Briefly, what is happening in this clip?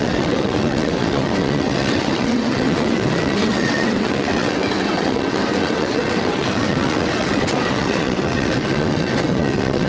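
Intermodal freight cars of a BNSF train rolling steadily past: a loud, continuous rumble and rattle of steel wheels on rail, with the clicking of wheels over rail joints and a thin steady high tone above it.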